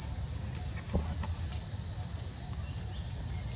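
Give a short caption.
Steady, high-pitched insect chorus, one continuous shrill buzz that doesn't change, with a few faint clicks now and then.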